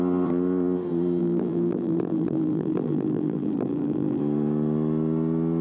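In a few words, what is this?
motorcycle exhaust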